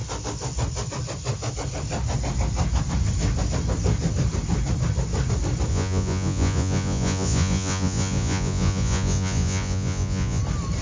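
Train running at speed, heard from on board: a steady low rumble with a rushing hiss and a fast flutter running through it.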